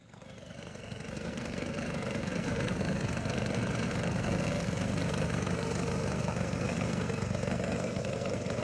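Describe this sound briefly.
Twin-cylinder two-stroke petrol engine of a large-scale Su-29 model aeroplane (3W-170) running steadily at low throttle.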